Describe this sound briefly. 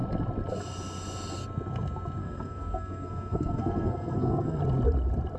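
A scuba diver breathing on a regulator, heard underwater.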